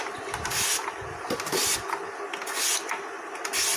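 Raw potato pushed back and forth across a handheld steel chips slicer's blade, a rasping scrape with each stroke as thin slices are cut, punctuated by a few sharp clicks.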